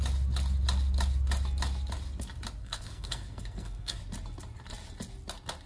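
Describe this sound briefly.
Hands patting jowar bhakri dough flat on a floured metal plate.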